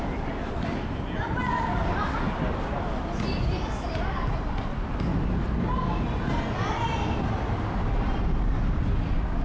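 Background chatter of passers-by, children's voices among them, over a steady low rumble.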